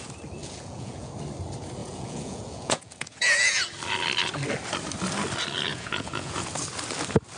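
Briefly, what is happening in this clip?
Feral hogs squealing and grunting close by, with a few sharp snaps of a compound bow being shot and rustling of dry grass.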